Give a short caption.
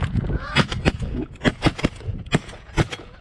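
A flock of geese honking overhead.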